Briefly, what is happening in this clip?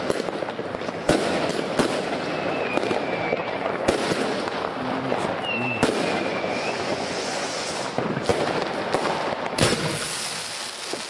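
Small consumer fireworks cakes going off.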